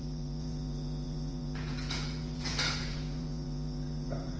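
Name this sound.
mains hum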